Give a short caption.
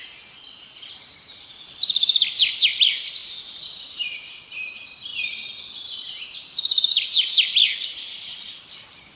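Songbird singing.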